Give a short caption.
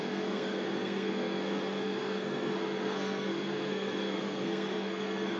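Steady electrical hum, several fixed tones with a hiss beneath.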